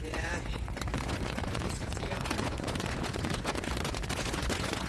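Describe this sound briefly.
Steady vehicle road rumble with wind buffeting the microphone.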